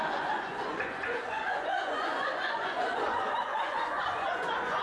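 An audience laughing and chattering, many voices overlapping in a steady hubbub.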